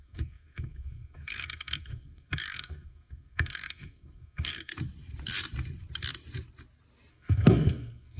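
Ratchet wrench clicking in short bursts about once a second, backing a double-nutted exhaust stud out of a turbocharger housing; the stud turns out easily. One loud knock of metal near the end.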